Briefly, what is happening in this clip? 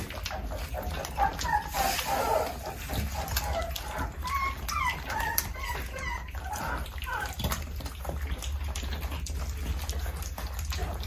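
Young Australian Shepherd puppies whimpering and squeaking in short, high, rising and falling cries while they feed from a stainless steel pan.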